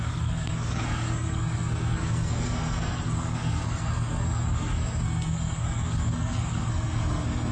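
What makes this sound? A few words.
engine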